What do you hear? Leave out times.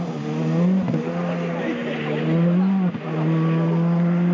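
Rally car engine at high revs as the car slides along a muddy gravel stage.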